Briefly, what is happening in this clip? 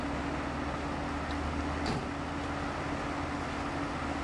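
Fire engine's diesel engine idling.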